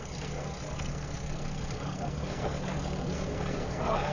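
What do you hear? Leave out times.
A steady low mechanical hum, like a running motor, under faint chatter from distant voices.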